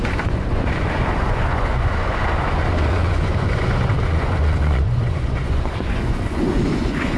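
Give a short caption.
Wind buffeting the microphone of a skier's head- or body-mounted camera during a downhill run, a steady low rumble.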